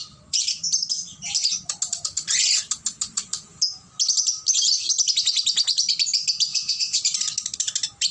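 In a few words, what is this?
lovebird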